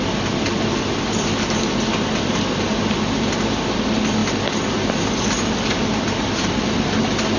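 Steady low hum of shop room tone, with a few faint clicks.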